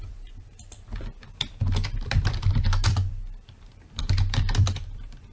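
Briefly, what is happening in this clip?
Typing on a computer keyboard: several short bursts of key clicks with soft low thuds, entering commands in a terminal.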